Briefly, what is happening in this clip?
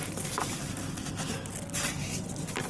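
Wet, gritty red dirt being squeezed and crumbled by hand in muddy water: a steady grainy squelch and crunch, with sharp cracks now and then as lumps break apart.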